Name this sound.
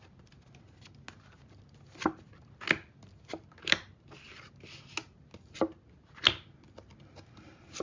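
playing cards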